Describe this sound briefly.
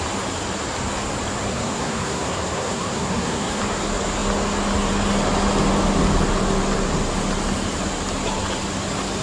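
Steady high insect drone over outdoor forest ambience.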